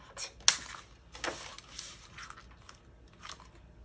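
A page of a picture book being turned by hand: a crisp paper flick, then a short, faint rustling swish of paper.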